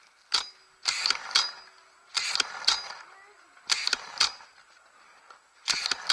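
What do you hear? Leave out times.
Paintball marker shots.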